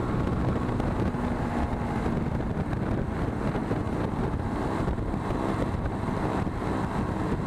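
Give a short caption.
Motorcycle engine running under way.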